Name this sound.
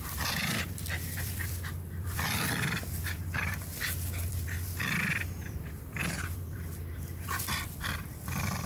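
dog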